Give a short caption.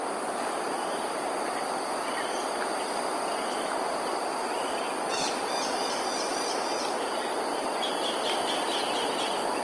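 Outdoor ambience of insects and birds: steady high-pitched insect buzzing over a constant low hiss.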